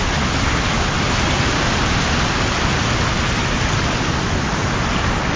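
Steady, even outdoor background hiss with a low rumble underneath, unchanging throughout; no call from the perched hoopoe is heard.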